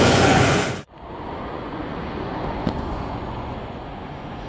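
Loud rumble of a freight train's empty container flat wagons running past on the rails, cut off abruptly about a second in. A much quieter steady low rumble follows as an EWS Class 66 diesel locomotive approaches in the distance, with one brief click.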